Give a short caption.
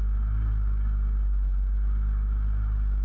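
Rally car's engine idling steadily, heard from inside the stripped, roll-caged cabin.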